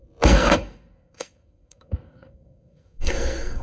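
A single gunshot from a long gun, about half a second in, sharp and loud with a short fading tail. Two faint clicks follow, and near the end a steady room hiss comes in.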